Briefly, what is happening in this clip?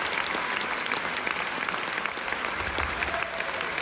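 Audience applauding: dense, steady clapping of many hands.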